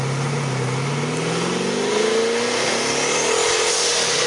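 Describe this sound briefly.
Twin-turbocharged 572 cubic inch big-block V8 in a 1969 Camaro pulling hard under heavy throttle.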